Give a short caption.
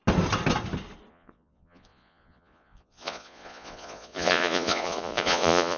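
Scrap metal and odds and ends being thrown into a truck bed: a run of clattering knocks and crashes.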